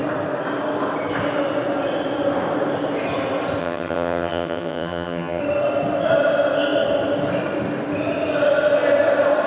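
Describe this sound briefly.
Table tennis hall ambience.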